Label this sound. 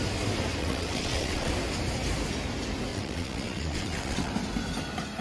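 freight train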